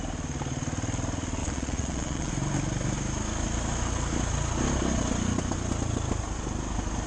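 Dirt bike engine running steadily at low revs on a steep singletrack descent, with a few short knocks from the bike over rocks and roots about four to six seconds in.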